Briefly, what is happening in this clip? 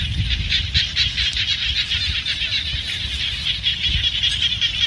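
Open-field ambience: a steady high-pitched chorus of small animals, made of dense rapid pulses.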